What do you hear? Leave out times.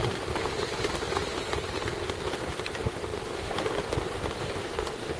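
Wind buffeting the microphone: a steady, rumbling noise with a few faint clicks.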